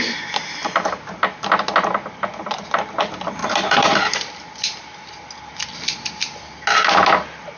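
Small craft items being handled and set down on a hard cutting mat: a run of quick light clicks and rattles, with a louder, denser rattle about six and a half seconds in.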